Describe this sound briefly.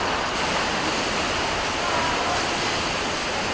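Swimmers splashing through the water during a race in a pool, a steady wash of water noise mixed with spectators' voices.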